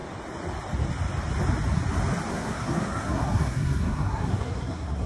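Ocean surf breaking and washing over shoreline rocks, with wind buffeting the microphone. The surge swells about half a second in and stays loud.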